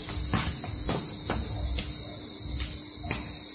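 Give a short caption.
Insect chorus at dusk, a steady high-pitched drone.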